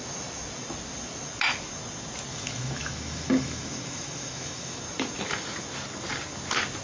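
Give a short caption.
Aluminium drink cans and a bottle being handled on a concrete floor.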